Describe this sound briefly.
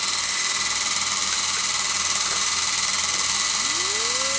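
Toy coaxial RC helicopter's small electric motors and rotors spinning: a steady high whine over a whirring hiss.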